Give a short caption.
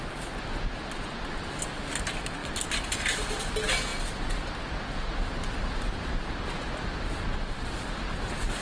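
Strong wind rumbling on the microphone as a steady noise.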